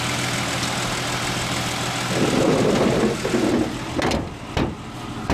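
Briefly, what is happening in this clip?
1974 Plymouth Valiant's engine idling steadily, warming up from a cold start after long storage.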